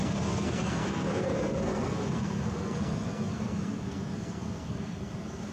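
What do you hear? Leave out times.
Steady low rumbling background noise, swelling for a while mid-way.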